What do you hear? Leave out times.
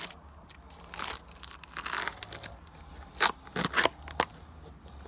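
Worn Timberland boat shoes scraping and scuffing against a concrete step, a rough, crunchy grinding of soles that are breaking apart.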